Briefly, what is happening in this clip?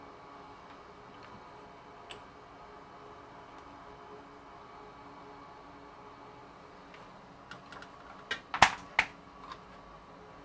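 Steady hum of a small bench fan running, with a few sharp clicks and taps of hand tools on the workbench.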